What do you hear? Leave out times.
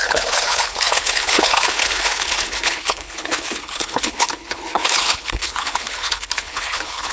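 Wet concrete poured from a metal bucket into a steel ring mould: a gritty scraping of the mix with many small clicks and knocks of gravel and the bucket rim against the frame.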